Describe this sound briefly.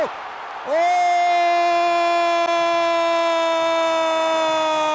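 A football commentator's drawn-out goal shout.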